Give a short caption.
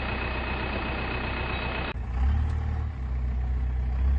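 Tow truck engine running steadily with a high whine over it while it tows a pickup on wheel-lift dollies.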